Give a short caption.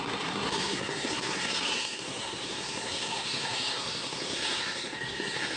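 Circular saw bench ripping a teak log lengthwise, the big toothed blade running steadily under load with a whine that wavers and dips in pitch as it bites into the wood.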